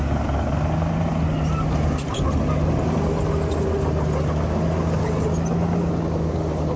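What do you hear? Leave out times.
Diesel engine of heavy earthmoving machinery running steadily.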